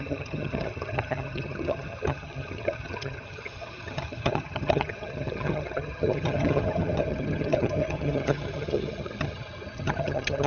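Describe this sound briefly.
Underwater sound picked up through a camera housing.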